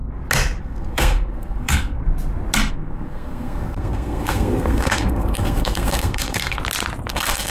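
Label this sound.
plastic bag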